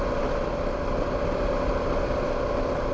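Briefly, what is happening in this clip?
Harley-Davidson Pan America's 1250 cc V-twin and the wind at highway speed, about 65 mph.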